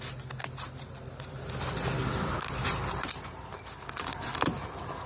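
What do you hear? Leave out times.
Scissors snipping through sheet balsa core: a string of separate, sharp, irregularly spaced cuts.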